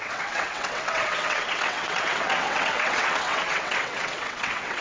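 Audience applauding, many hands clapping densely and steadily, starting to die away near the end.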